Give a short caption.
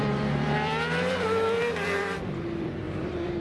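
Superbike racing motorcycle engines revving hard, their pitch climbing and dropping through gear changes as several bikes lap the circuit.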